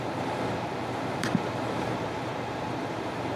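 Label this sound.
keyboard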